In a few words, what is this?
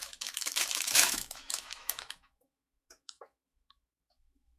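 card pack wrapper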